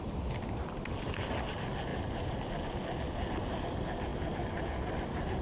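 Wind buffeting the microphone in a steady low rumble, with two sharp clicks about half a second in.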